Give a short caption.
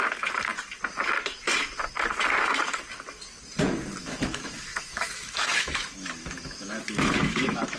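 Repeated knocks, clanks and rattles of moving equipment, wooden dollies and a metal frame, being shifted about on asphalt.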